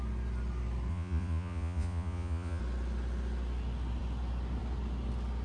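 Ice cream truck's engine running close by, a steady low rumble with no change in pitch.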